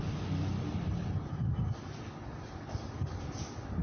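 A low background rumble, louder in the first two seconds, with faint strokes of a marker on a whiteboard near the end.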